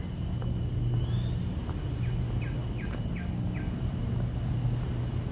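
Birds calling in short chirps, with a quick run of about five short notes in the middle, over a steady low rumble of outdoor ambience.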